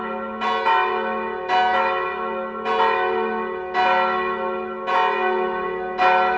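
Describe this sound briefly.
Full peal of three swinging church bells, tuned F-sharp and A-sharp with the third unknown, all ringing together.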